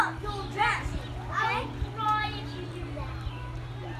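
Young children's high-pitched voices calling out at play, about four short calls in the first half, over a steady low hum.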